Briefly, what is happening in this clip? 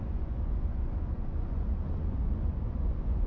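DAF XF 480 truck's PACCAR MX-13 diesel cruising at highway speed: a steady low rumble with tyre and wind noise that does not rise or fall.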